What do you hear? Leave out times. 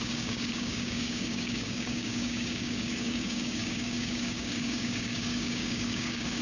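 Breaded seafood deep-frying in a pot of hot oil: a steady, even sizzle of bubbling oil, with a low steady hum underneath.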